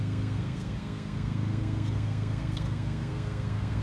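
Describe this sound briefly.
A steady low mechanical hum, like a running fan.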